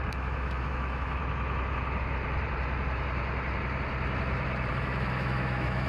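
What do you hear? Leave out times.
Diesel engine of a John Deere tractor running steadily.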